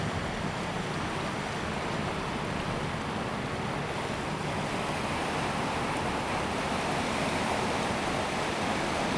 大屯溪, 淡水區, New Taipei City - At the river to the sea
At the river to the sea, the waves
Zoom H2n MS+H6 XY
New Taipei City, Tamsui District, 15 April 2016, 09:22